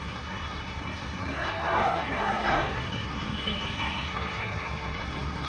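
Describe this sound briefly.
Engine of a water tanker truck running close by at low speed, a steady low throb.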